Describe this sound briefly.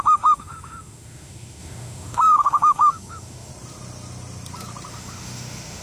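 Zebra dove cooing.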